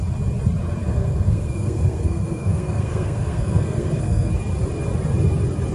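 Boeing 737 airliner on landing approach: a steady low rumble of its jet engines, with a faint thin high whine above it.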